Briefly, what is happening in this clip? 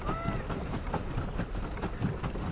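Water splashing and churning around a pedal boat being pedalled, with wind buffeting the microphone in a steady, crackly rush.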